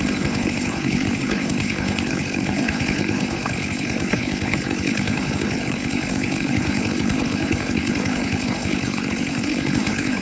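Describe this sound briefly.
Large two-stroke chainsaw on a chainsaw mill, running at full throttle while ripping lengthwise through a pine log.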